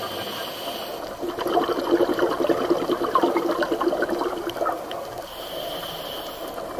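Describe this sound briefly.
Scuba diver breathing through a regulator underwater.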